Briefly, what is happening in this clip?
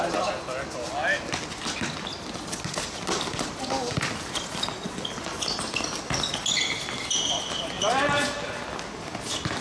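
Amateur football players shouting and calling to each other across an outdoor court, with scattered thuds of the ball being kicked and feet on the surface. The calls come in bursts.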